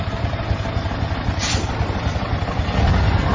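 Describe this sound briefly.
Hino dump truck's diesel engine running at low revs.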